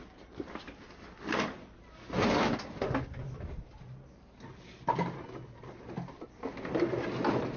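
Plastic sacks of recyclables being handled and moved: rustling plastic and knocks, with one loud thud-and-crash about two seconds in and further rustling near the end.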